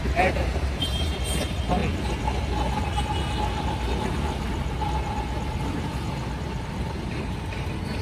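Elevated metro train passing overhead: a steady low rumble, with a faint steady whine from about one and a half seconds in until near the end, over street traffic.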